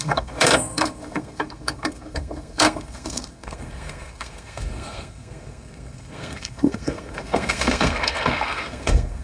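Sharp metallic clicks as the driver's seat locks of a Maruti Suzuki Super Carry mini truck are released by their lever, the loudest about a half and two and a half seconds in. Smaller rattles follow, with a clunk near the end as the seat tilts up over the engine.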